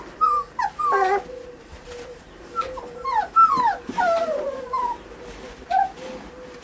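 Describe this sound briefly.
Border collie puppies whimpering and yipping.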